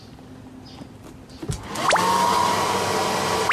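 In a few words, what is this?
hair dryer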